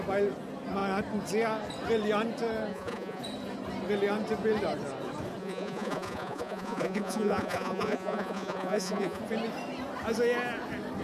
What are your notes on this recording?
One discutant compliments the arrangement of the exhibition, which creates an antmosphere reminding of an atelier: the sheathing of the ceiling was removed so that the harsh light shines directly onto the paintings. And, he says that especially with the laquer paintings Richter manoeuvres very close between "meaningful" and "arbitrary". And he is right! Some of these paintings look like IKEA industry prints.